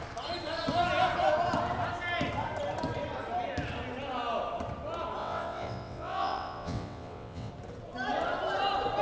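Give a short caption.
A basketball bouncing and thudding on a hardwood court during play, with players' voices calling out throughout, all echoing in a large sports hall.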